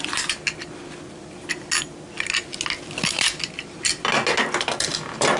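Irregular light clicks and taps of small hard objects being handled on a countertop, with a small cluster of them a little past the middle.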